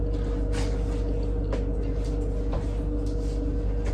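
Room tone: a steady low hum carrying a faint steady tone, with a few soft clicks scattered through it.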